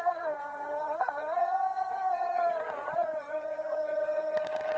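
Singing: a voice holding long, high notes that waver slightly, the last note sustained and steady for a couple of seconds.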